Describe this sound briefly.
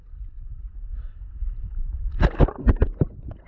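Underwater sound picked up through a camera's waterproof housing: a low, rumbling water noise with scattered sharp clicks and knocks.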